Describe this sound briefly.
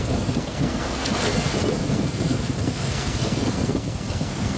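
Heavy farm machinery running steadily, a diesel engine drone with broad mechanical noise and some wind on the microphone.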